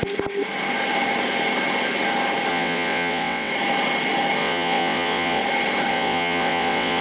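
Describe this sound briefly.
Milling machine drilling out a hole in a metal block with twist drills under flood coolant: the spindle runs with a steady whine while the drill cuts and throws swarf. The hole is being opened up toward about 0.87 inch before boring.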